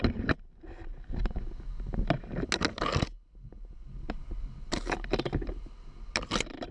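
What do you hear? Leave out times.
Off-road vehicle crawling along a rough forest track, heard from a camera mounted low on its side: irregular scraping, cracking and knocking as brush, branches and dirt catch against the bodywork, over a steady low rumble.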